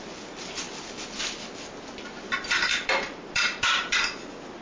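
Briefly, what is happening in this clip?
Small hard toy pieces clicking and clattering as a child rummages through a pile of them. A few scattered clicks come first.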